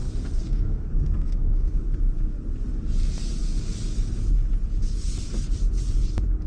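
Land Rover moving slowly along a waterlogged off-road track, heard from inside the cab: a steady low rumble, with three or four hissing swishes against the body and a few light knocks.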